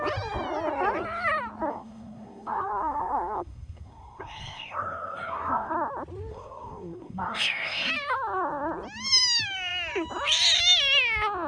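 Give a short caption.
Cats and kittens meowing over and over, a long run of high cries that each rise and fall in pitch, often overlapping, with a few short pauses between bouts.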